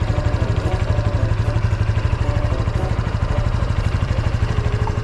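Honda Super Cub's small single-cylinder four-stroke engine idling steadily, with an even, fast low pulse and no revving.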